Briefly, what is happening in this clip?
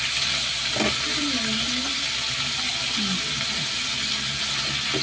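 Chicken pieces sizzling as they fry in a pan, a steady hiss.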